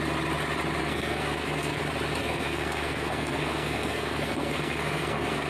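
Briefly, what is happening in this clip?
Band sawmill machinery running steadily, a constant motor drone with a steady hum.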